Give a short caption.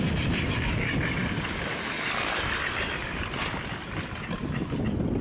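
Wind buffeting the microphone.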